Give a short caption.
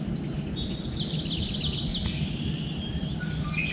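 Songbirds singing.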